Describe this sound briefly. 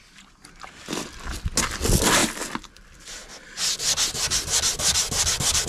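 Hand sanding a fibreglass bumper with a 320-grit sanding disc held under the fingertips. A few brief scuffs early.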